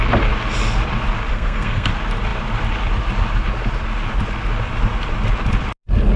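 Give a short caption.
Wind buffeting the microphone with a steady low rumble of a bicycle ride.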